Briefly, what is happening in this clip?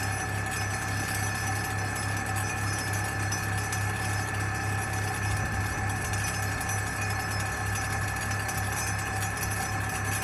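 ThyssenKrupp MS-10 vibratory pile hammer running continuously as it drives a pipe into the ground: a loud, even, pulsing drone with a steady high whine over it.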